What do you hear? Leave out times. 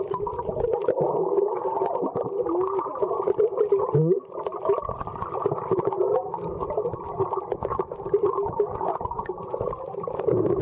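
Underwater noise picked up by a submerged camera: a steady, muffled rushing of water, with little in the high range.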